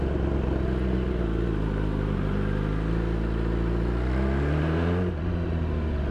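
Inline-four sport motorcycle engine under way at low speed, its revs climbing steadily for about five seconds, then dropping suddenly and running on at lower revs.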